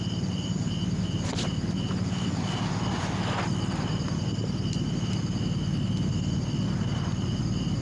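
Night insects such as crickets chirping: a pulsed chirp about three times a second with a steady higher trill over it. A single sharp click about a second in.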